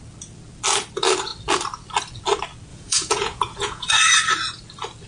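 A person chewing a mouthful of soup with tortilla chips in it, close to the microphone: a string of irregular crisp crunches starting about a second in, with a longer crunch around four seconds.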